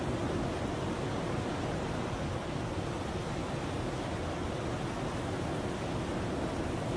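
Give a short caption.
Steady rushing noise of wind and sea surf breaking on rocks, unbroken for the whole stretch.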